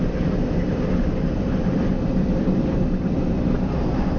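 Front-engined bus running steadily under way, heard from inside the cab beside the driver: an even engine drone with a level whine over tyre and road noise.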